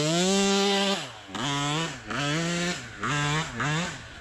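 Small off-road dirt bike engine revved in bursts by a beginner rider working the throttle: one held rev of about a second, then four or five shorter throttle blips, each rising and dropping back.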